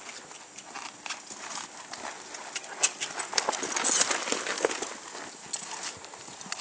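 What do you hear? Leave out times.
A ridden horse's hoofbeats on sand as it circles a round pen, a run of quick irregular thuds.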